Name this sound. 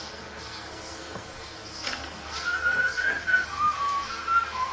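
human whistling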